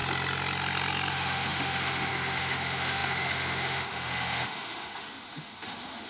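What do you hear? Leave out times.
Farm tractor's diesel engine running under load as it pulls a loaded trailer through mud, holding a steady note.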